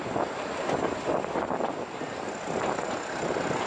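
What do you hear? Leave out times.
Nilgiri Mountain Railway carriage in motion, heard from beside its open window: a steady rumble of the running train with frequent irregular clacks of the wheels on the track.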